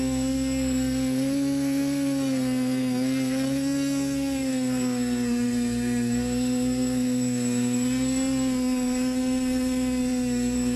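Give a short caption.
Multirotor drone's electric motors and propellers whining continuously, heard from a camera on board the drone. The pitch wavers up and down a little as the throttle changes, with a low rumble of prop wash underneath.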